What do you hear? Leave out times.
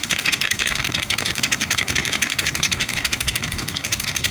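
Fidget cube being shaken, the little loose metal cube hidden inside it rattling in a fast, even run of clicks.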